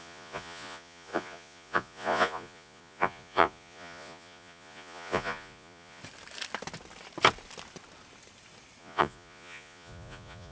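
Camp gear being unpacked from a canvas backpack and set down on a wooden plank table: a dozen or so sharp, irregular knocks and taps of wooden cups, boards and a glass jar meeting the wood, with fabric rustling between them.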